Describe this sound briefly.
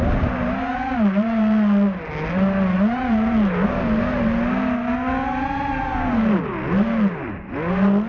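FPV racing quadcopter's brushless motors and Dal propellers whining, recorded from the onboard GoPro, the pitch rising and falling constantly with the throttle.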